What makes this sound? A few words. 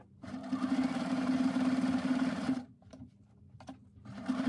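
sewing machine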